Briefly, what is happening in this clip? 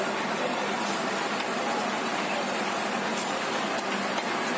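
Steady roadside traffic and market din, with a few faint knocks of a cleaver chopping chicken on a wooden log block.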